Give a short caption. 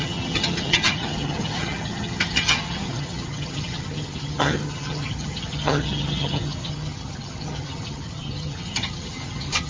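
Papad chips deep-frying in a kadai of hot oil, the oil sizzling and bubbling steadily, with a slotted metal spoon clinking and scraping against the pan now and then. Vehicle horns honk briefly a few times from the street.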